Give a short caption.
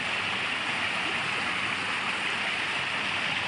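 Water from a stepped rock waterfall falling in several thin streams into a garden pond: a steady splashing and trickling.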